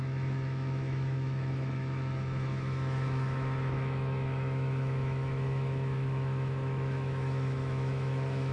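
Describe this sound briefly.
Small outboard motor pushing a boat along at a steady cruising speed, a constant low hum that does not change.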